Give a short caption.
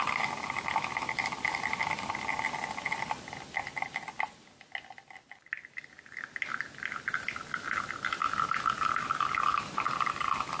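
Espresso extracting from a bottomless portafilter on a La Marzocco Linea Mini and pattering into a cup: a dense crackle of dripping and pouring liquid.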